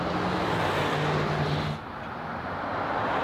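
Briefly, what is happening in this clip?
ABT-tuned Audi RS3 sedan's turbocharged five-cylinder engine revving and accelerating hard in several runs.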